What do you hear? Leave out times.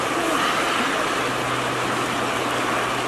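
Shallow river running over stones: a steady rushing of water.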